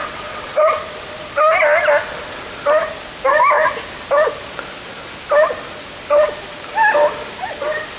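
Basset Fauve de Bretagne hounds giving tongue on a rabbit's trail: a run of high, yelping barks, about one or two a second, some coming in quick clusters.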